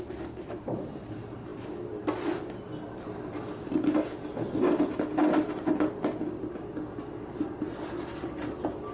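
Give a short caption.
A thin plastic sheet rustling and crinkling as it is rolled by hand into a cone.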